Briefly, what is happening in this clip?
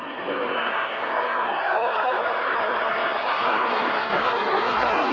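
Jet aircraft flying past overhead.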